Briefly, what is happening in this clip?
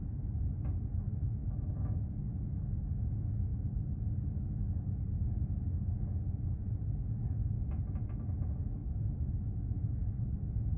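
Steady low rumble and drone of a container ship under way, its engine and hull running at an even pitch.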